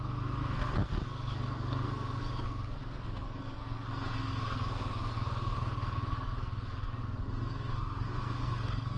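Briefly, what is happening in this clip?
Off-road vehicle's engine running steadily under way, with small rises and falls in speed.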